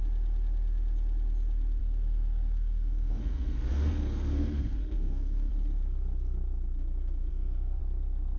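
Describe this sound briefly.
Off-road 4x4's engine running at low speed, heard from inside the cab as a steady low drone.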